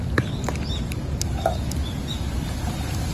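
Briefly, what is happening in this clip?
A tuxedo cat chewing dry kibble, with irregular small crunches. Small birds chirp in a few short runs in the background.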